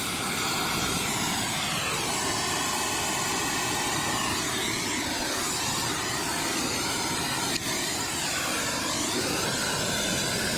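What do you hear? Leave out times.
Oxy-acetylene torch flame burning with a steady, loud rushing hiss while brazing a copper refrigerant line at an air-conditioner condenser's service valve, its tone sweeping slowly as the flame is moved.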